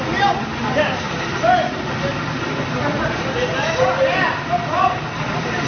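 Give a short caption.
Busy meat-cutting room: indistinct voices of several workers over a steady machinery hum.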